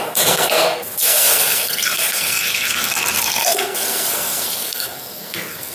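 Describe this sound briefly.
Kitchen work sounds: steel vessels and utensils clinking and knocking many times, and water poured into a steel bowl.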